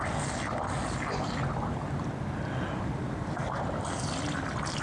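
Pool water splashing and lapping around swimmers, with short splashes over a steady low rumble of wind on the microphone.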